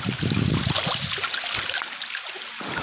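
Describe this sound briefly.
Pond water sloshing and splashing as a wet cast net is gathered up by someone wading in the shallows, with scattered small splashes and drips.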